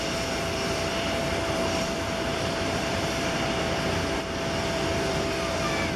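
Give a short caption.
Airbus A321 airliner's turbofan engines at taxi power as the jet rolls past: a steady jet rush with two steady whining tones over it.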